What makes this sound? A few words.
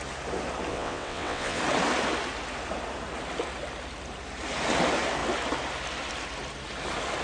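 waves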